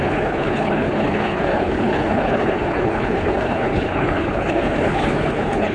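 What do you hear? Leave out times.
A steady engine drone.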